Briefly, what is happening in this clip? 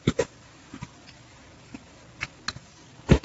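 A handful of short scuffs and rubs from a hand moving against a phone case, with quiet gaps between them.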